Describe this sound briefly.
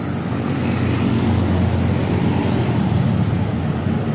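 Road traffic of motorbikes and cars passing, a continuous engine hum.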